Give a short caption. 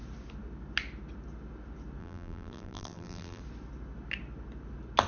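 Small plastic clicks and snaps from handling a squeeze ketchup bottle and its flip-top cap.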